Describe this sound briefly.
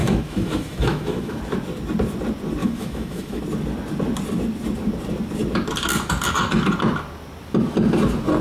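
A screwdriver working at the mounting screws of a wall dimmer switch, with small metal clicks and scrapes, as the switch is loosened and pulled out of its electrical box.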